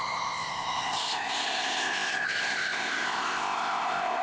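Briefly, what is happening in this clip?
Fire engine sirens sounding as the trucks pass: one long wail that climbs slightly.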